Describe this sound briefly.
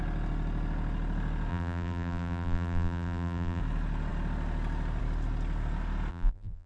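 Tractor engine running steadily while clearing brush, a low even drone.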